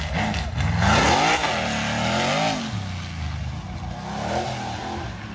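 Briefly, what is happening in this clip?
Off-road race vehicle's engine revving hard.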